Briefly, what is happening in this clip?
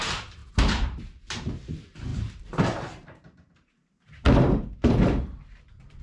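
Claw hammer driving nails into a wooden 2x4 and plywood floor frame.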